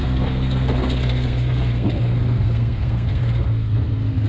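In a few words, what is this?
UTV engine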